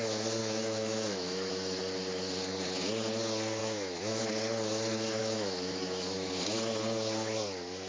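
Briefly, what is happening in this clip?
Milwaukee M18 FUEL 21-inch cordless lawn mower's brushless blade motor running under load while cutting and bagging grass.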